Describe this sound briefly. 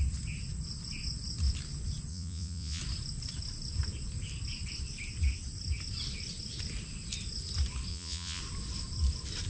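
Insects chirping steadily in the vegetation.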